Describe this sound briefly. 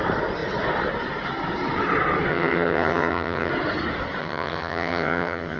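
Sikorsky MH-60T Jayhawk helicopter flying, with its twin General Electric T700 turboshaft engines and main rotor heard loudly as it climbs away after takeoff.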